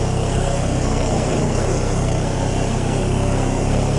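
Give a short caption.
Honda ATV engine running as it rides a dirt trail.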